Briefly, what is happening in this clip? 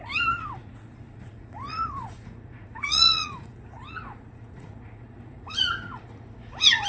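Bengal kitten mews: a string of short, high-pitched calls with gaps between them, many rising and falling in pitch.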